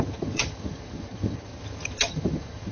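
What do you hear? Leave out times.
Pneumatic nail gun driving 3½-inch nails into pallet wood.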